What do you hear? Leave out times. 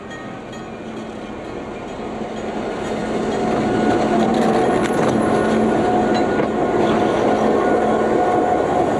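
Diesel locomotive approaching and passing close.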